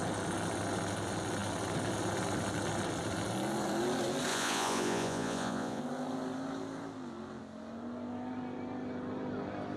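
Two drag-racing cars launching off the line and accelerating hard down the strip, engines at full throttle, with a brief louder rush near the middle. The engine note then recedes as the cars pull away into the distance.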